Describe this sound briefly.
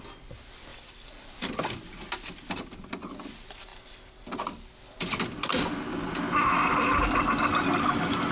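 Keurig single-serve coffee maker being loaded: clicks and knocks as a metal tumbler is set in place and the handle is worked.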